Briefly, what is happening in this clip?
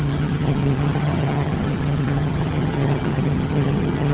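Kubota M7060 tractor's four-cylinder diesel engine running steadily, heard from inside the closed cab as an even low drone.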